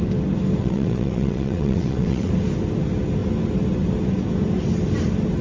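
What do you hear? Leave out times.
Airbus A320neo engines at low taxi thrust heard inside the cabin over the wing: a steady drone with a low hum and a higher hum tone, unchanging in level, with a few faint clicks.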